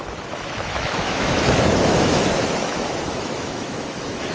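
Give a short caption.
Sea surf breaking and washing up a pebble beach.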